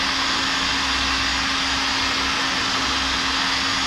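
Electric heat gun running steadily: an even blower hiss with a steady low hum, heating a tapered roller bearing so it expands to go onto a lathe spindle.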